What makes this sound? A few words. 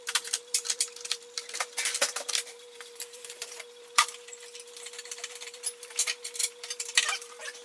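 hand tools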